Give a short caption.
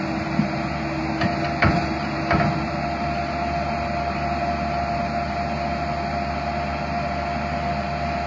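Amphibious tractor's engine running steadily.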